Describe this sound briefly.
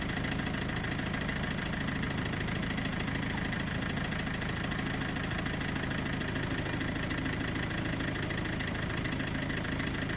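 Italian level crossing warning bells ringing nonstop in a rapid, even repetition, the steady bright ring of an active crossing warning of an approaching train.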